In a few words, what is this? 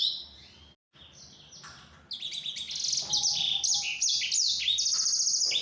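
finch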